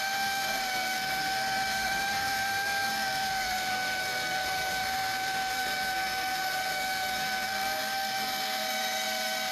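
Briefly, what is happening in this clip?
Airblade ZMR150 mini quadcopter's electric motors and propellers whining steadily in flight, heard from its onboard camera.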